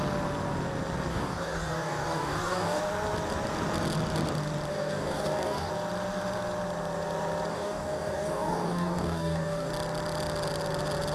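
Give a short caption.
Electric motors and propellers of an FPV multirotor drone, heard from its onboard camera.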